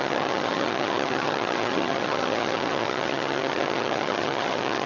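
Steady fan-like hiss with a faint low hum from a CNC router running a NEJE diode laser module while it engraves cardstock. There are no distinct strokes or changes.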